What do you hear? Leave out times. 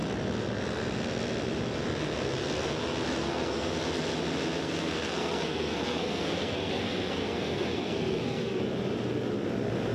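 A pack of flat-track racing motorcycles running at race pace around a dirt oval, several engines overlapping.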